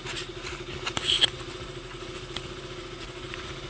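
Motorcycle engine idling steadily, with a brief click about a second in.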